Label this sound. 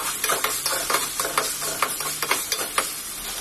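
frying pan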